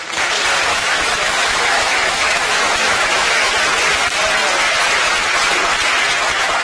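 Audience applauding: loud, dense clapping of many hands that breaks out suddenly and holds steady.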